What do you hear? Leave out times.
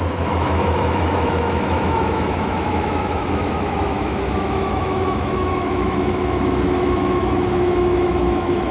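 MTR M-Train electric multiple unit running through a tunnel, heard from inside the car: a steady, loud rumble of wheels and running gear, with whining tones that slowly drift up and down in pitch.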